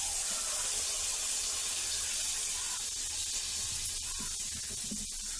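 Sweet wheat-flour bonda batter frying in hot groundnut oil in an aluminium kadai: a steady, even sizzle.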